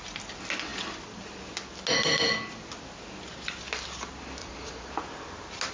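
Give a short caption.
A knife clinking against a glass mixing bowl and a wire whisk while quark is scraped off it: scattered clicks.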